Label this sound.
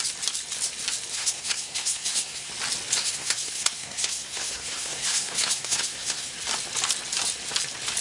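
pepper grinder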